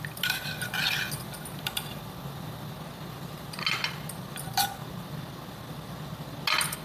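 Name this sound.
spoon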